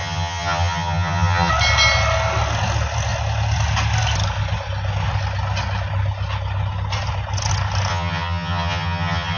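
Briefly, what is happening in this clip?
Diesel engines of a JCB 3DX backhoe loader and farm tractors running steadily as a low drone.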